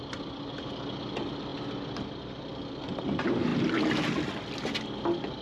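An engine running steadily under a burst of clunks, knocks and scraping about halfway through and again near the end, as a stuck rudder is worked loose by hand.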